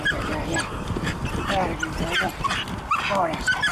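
Pit bull puppy whining and yipping in a rapid string of short, high calls while straining at her harness, the sound of a young dog in a high prey-drive state, going bonkers for the prey.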